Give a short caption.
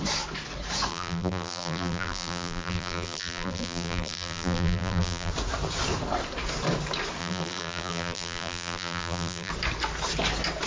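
Fattening calves licking rock salt and feed in their troughs: a dense, irregular rasping and clicking of rough tongues.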